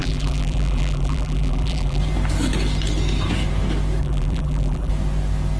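A few faint soft taps and scrapes of an acrylic nail brush pressing wet acrylic beads into petals on a foil sheet, over a steady low electrical hum.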